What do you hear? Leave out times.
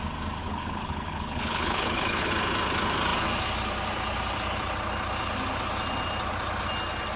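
Renault T460 truck's diesel engine running as it reverses.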